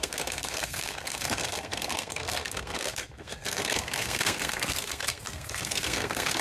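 Paper gift bag crinkling and rustling as it is unfolded and opened by hand, with many small irregular crackles as the paper is handled and a hand reaches inside.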